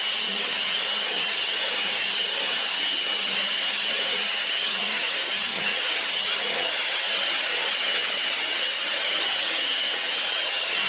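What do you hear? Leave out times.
Festool Rotex RO 150 sander running steadily in fine-sanding mode with a 120-grit disc, its pad worked over plaster patches on plasterboard, with a constant high whine. The Festool CT 36 dust extractor runs with it, drawing through the hose.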